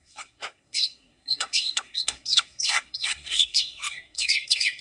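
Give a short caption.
Javan myna calling and chattering.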